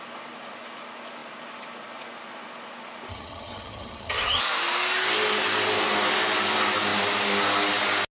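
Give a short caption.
Small clicks and handling noises over a faint steady hum while sanding discs are changed.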